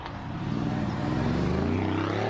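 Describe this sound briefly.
Mercedes CLS 63 AMG S twin-turbo V8 accelerating hard.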